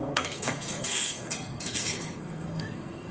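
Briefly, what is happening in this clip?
Spatula clattering and scraping on a cast-iron tawa and against a steel plate as a cooked rice crepe is lifted off and set down.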